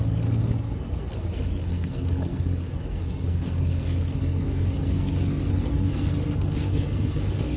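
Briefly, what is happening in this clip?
Toyota Tacoma driving on a wet road, heard from inside the cab.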